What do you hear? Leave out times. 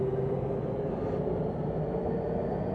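Tokyu 3000 series electric train running, its motor whine rising slowly in pitch and growing louder as it gathers speed, over steady rumbling running noise.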